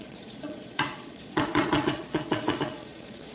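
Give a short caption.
A wooden spatula stirring beef curry in a metal pressure cooker pot, knocking and scraping against the pot now and then over a steady low sizzle of frying.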